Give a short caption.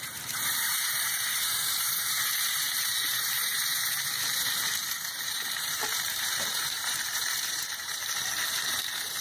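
Masala-coated whole fish sizzling in oil on a hot iron tawa, with fine crackles throughout.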